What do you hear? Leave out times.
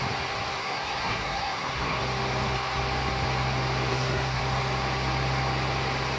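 Numatic George wet-and-dry vacuum cleaner running steadily, a constant suction rush with a steady whine over it, as its floor tool is worked over artificial grass.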